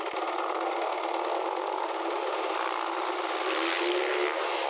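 Dirt bike engine running at low speed, its pitch wavering up and down with the throttle, most clearly about three and a half seconds in.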